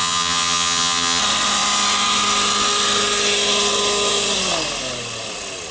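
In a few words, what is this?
RC helicopter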